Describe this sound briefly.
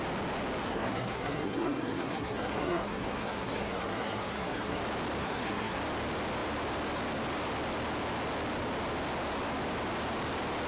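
Cruiser motorcycle riding at highway speed: a loud, steady rush of wind and engine noise, with the engine's low hum shifting slightly in pitch now and then.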